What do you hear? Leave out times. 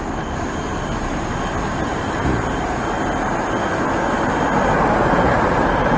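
American bullfrog calling.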